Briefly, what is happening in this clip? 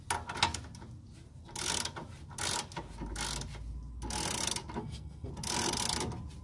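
Ratchet wrench and socket working the castellated nut on a new tie rod end: scattered clicks and clinks of metal tools.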